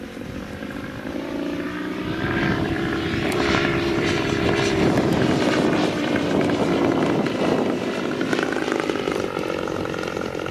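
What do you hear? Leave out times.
Large radio-controlled airplane's motor and propeller.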